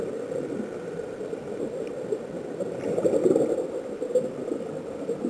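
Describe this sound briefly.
Underwater ambience: a steady muffled rush with gurgling swells a few times, from air bubbling out of surface-fed sea-walking diving helmets.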